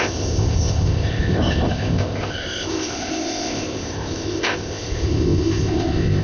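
Electric motors of a radio-controlled Caterpillar excavator running as the boom lowers and the arm swings in to dig, a steady motor hum that eases off in the middle and picks up again with a steady whine, with three sharp clicks.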